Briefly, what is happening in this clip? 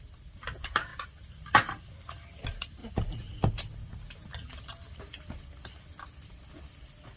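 Scattered clinks and scrapes of metal spoons and forks on plates and a bowl while eating.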